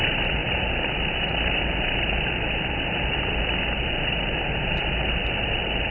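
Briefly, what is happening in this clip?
Honey bees buzzing around a wooden hive as robber bees crowd a gap in it: a steady, even hum of many wings.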